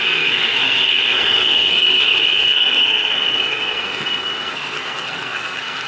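HO scale model freight train passing close by: the CSX diesel locomotive's motor gives a high whine that grows loudest as it goes past, then fades into the lighter rolling rattle of the freight cars on the track.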